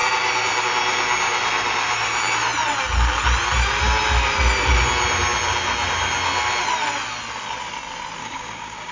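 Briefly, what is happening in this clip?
Corded electric drill with a metal mixing rod running in a bucket of thick liquid soap, whipping it to froth.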